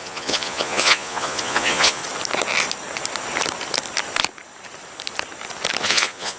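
Plastic packaging of a self-heating meal pack being handled and opened by hand: irregular crinkling and crackling, with one sharp snap a little under four and a half seconds in.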